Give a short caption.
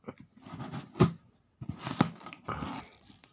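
A blade slitting packing tape and cardboard along the sides of a shipping box: irregular scraping and rustling strokes with a few sharp knocks.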